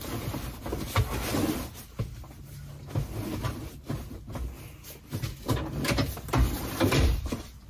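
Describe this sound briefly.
Clunks, knocks and rubbing as a bamboo center-console swivel table on a Lagun arm is swung into a new position and the van's front seat is moved.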